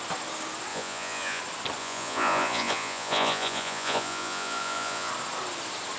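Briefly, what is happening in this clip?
Steady high-pitched chorus of insects such as crickets.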